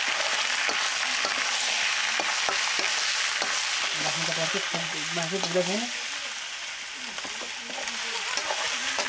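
Chunks of pork sizzling in hot oil in an iron wok, stirred with a metal spatula that scrapes and clicks against the pan. The sizzle is a steady, loud hiss.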